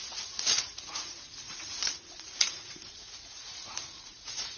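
Dry straw and twigs rustling and snapping as they are pulled apart and fed into a clay cookstove fire, with sharp irregular crackles about once a second over a steady rustle.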